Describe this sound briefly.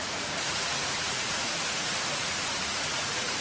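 Waterfall close by, falling onto rocks and into a pool: a steady, even rush of water with no let-up.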